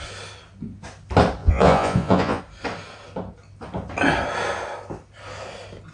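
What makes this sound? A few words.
breathing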